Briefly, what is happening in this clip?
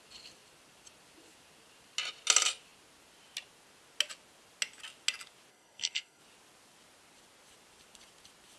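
Small metal model-engine parts clicking and clinking against a metal tray as they are picked up and handled.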